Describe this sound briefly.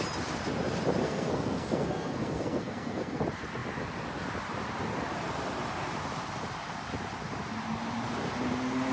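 A 2002 Blue Bird International 3800 school bus drives close past.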